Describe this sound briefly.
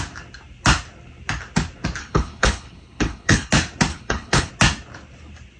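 An ink pad tapped again and again onto rubber leaf stamps held on a clear acrylic stamping plate.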